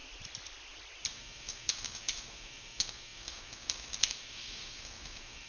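Computer keyboard keys clicking in irregular runs of typing, over a faint steady high whine.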